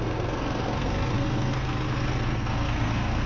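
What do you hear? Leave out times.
Kubota compact tractor's diesel engine running steadily.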